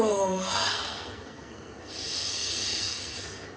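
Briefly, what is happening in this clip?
A woman in early labour breathing through a contraction.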